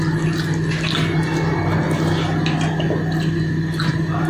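Soft wet squishing and faint clicks of fingers working rendang on a stainless steel tray, with a small sharp click near the end, over a steady low hum.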